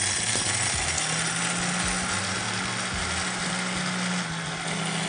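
Royal Prestige Power Blender Max running at full speed, grinding lightly roasted whole coffee beans into coarse grounds. The motor and beans make a steady, loud noise that slowly gets quieter.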